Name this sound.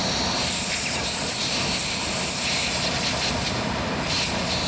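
air leak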